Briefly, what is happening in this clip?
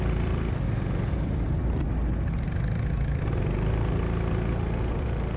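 Go-kart engine idling steadily on the starting grid, heard from the driver's seat.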